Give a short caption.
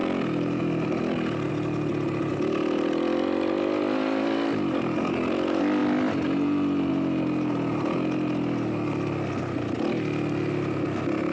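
YCF Bigy 190 pit bike's single-cylinder four-stroke engine running under way on a ride, its revs rising and falling over and over as the throttle is worked.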